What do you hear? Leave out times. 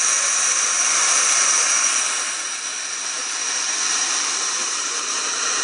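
Radio-controlled model jet's turbine engine running with a loud, steady high-pitched whine.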